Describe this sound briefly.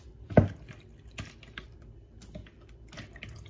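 Scattered small clicks and knocks from wet catfish pieces being handled in a plastic container at a kitchen sink.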